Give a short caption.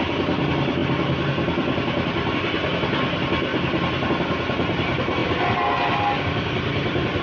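A loud, steady mechanical rumble with a dense rattling texture throughout.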